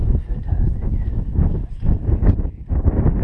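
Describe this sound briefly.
Wind buffeting the microphone in gusts, with rustling and knocks of a climbing rope being taken in hand over hand at a belay anchor.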